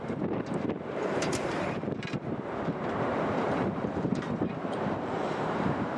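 Steady loud rush of wind buffeting the microphone.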